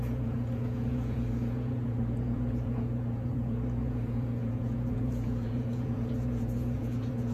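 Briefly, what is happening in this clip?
Steady low hum of a running fan or appliance.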